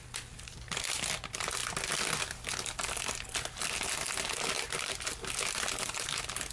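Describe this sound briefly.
Crinkly plastic snack bag being handled and crumpled.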